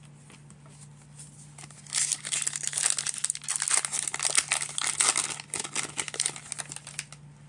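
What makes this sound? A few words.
card pack wrapper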